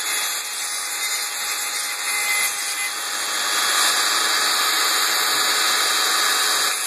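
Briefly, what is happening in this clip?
Small rotary engraver spinning a thin cutting disc through the metal housing of a tablet's charging socket, a continuous high grinding whine whose level shifts a little as the disc bites. It is cutting the socket's shell off so that the plastic part with the contacts can be desoldered separately.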